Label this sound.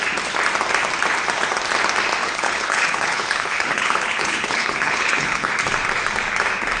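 audience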